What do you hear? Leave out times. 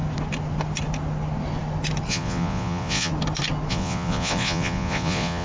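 Scattered small metallic clicks and taps as an Allen key and the metal sections of an awning anti-flap arm are handled and fitted together, over a faint steady low hum.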